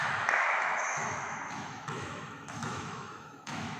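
Basketball bounces on a hardwood gym floor, a few separate thuds each trailed by the echo of a large hall. A louder rushing burst near the start dies away over about a second, and a brief high squeak follows.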